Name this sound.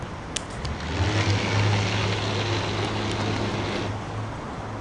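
engine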